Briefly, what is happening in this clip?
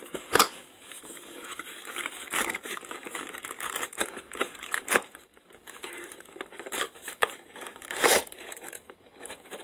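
Cardboard and plastic packaging being handled: a hard plastic case is slid out of a cardboard box and a plastic bag crinkles, with many short clicks and knocks.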